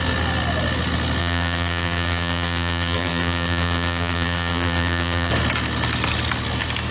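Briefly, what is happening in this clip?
A grapple truck's engine running steadily while its grapple grabs and crushes brush.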